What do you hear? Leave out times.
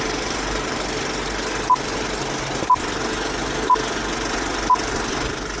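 Old film projector running with a steady whirring clatter and hiss.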